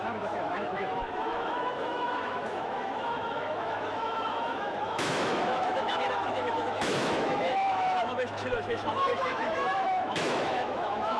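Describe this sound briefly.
A street crowd shouting and calling out, with sharp bangs of gunfire going off about half a dozen times, spread through the clip.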